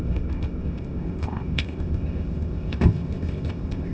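Steady low hum inside a parked car, with light clicks and scrapes of a fork in a takeout bowl. A dull thump about three seconds in is the loudest sound.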